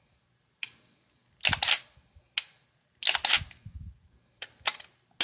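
Canon EOS 55 35 mm film SLR clicking mechanically in the hands: a string of sharp clicks, with two quick clusters about a second and a half apart and single clicks between and after, and a soft low handling thump just after the second cluster.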